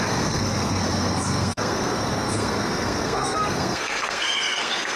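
Natural outdoor ambience: a steady high-pitched insect drone, which gives way about three and a half seconds in to a rapid pulsing insect chirp, with a few faint short bird chirps.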